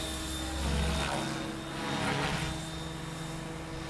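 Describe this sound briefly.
Mikado Logo 600 radio-controlled helicopter in flight: a steady whine from its electric motor and rotor.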